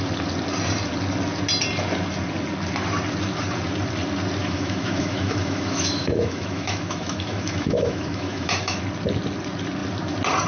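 Potato chunks sizzling steadily as they fry in oil in a metal kadai. A flat metal spatula scrapes the pan and knocks against it a few times as the potatoes are turned, loudest about six and seven and a half seconds in.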